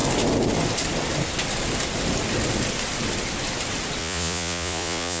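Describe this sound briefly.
Steady rain with two low rolls of thunder.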